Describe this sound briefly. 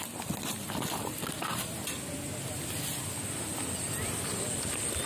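A freshly landed fish flapping on dry dirt.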